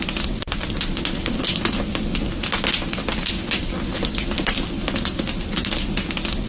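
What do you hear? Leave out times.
Wood fire crackling in a fireplace.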